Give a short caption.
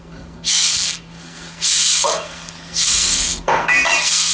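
Rhinoceros beetles hissing when disturbed.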